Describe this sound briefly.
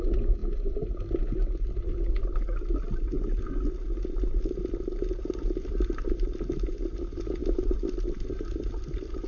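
Muffled underwater sound heard through a submerged action camera: a steady rush of water with a low rumble and occasional faint clicks.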